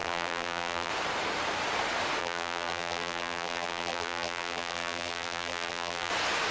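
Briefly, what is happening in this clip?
Handling noises: scattered clicks, knocks and short rustles as a man moves things about an office desk.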